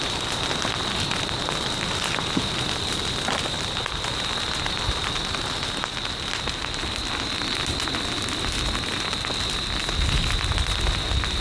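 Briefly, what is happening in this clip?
Ferns and brush burning where the lava flow meets the forest: a steady hiss of fire full of sharp crackles and pops, with low rumbling swells now and then. A thin, steady high-pitched tone runs underneath.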